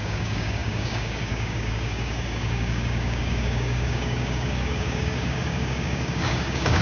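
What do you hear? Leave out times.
Scania N230UD double-decker bus's five-cylinder diesel engine heard from inside the upper deck.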